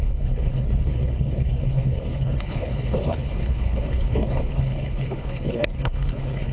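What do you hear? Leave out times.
Car engine and tyres on a wet road, heard inside the cabin as a steady low rumble.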